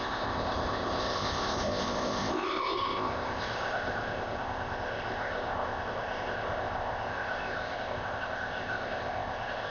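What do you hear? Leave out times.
Frecciarossa high-speed train approaching and passing through the station.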